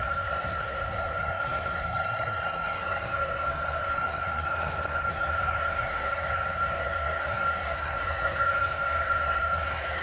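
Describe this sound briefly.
Electric heat gun running steadily, a fan rush with a constant high whine, blowing hot air onto heat-shrink tubing over spliced wires to seal the joints.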